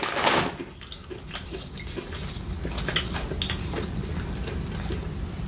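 Scraping and clicking against a food container as chili is scooped up, with a louder scrape about half a second in and scattered lighter clicks a few seconds later.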